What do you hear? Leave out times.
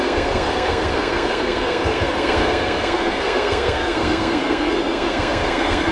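Passenger coaches of a long train running past close by at speed: steady loud noise of steel wheels on the rails, with a few steady ringing tones over it.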